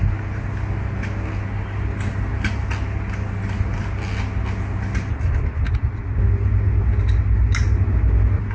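Handling noise of a small plastic RC truck chassis on a work mat: scattered light clicks and knocks, with a louder low rumble between about six and eight and a half seconds, over a steady low hum.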